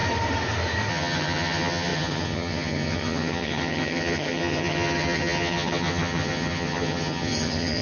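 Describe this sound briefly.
Two BNSF GE Evolution-series diesel locomotives pulling a mixed freight train past.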